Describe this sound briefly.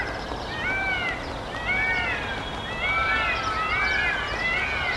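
A chorus of animal calls.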